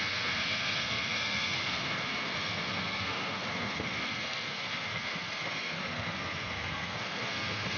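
Steady loud roar of a river in full flood, a torrent of muddy floodwater rushing past.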